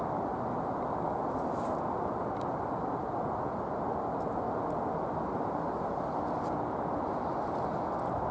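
Steady, even roar of distant road traffic, with a few faint ticks.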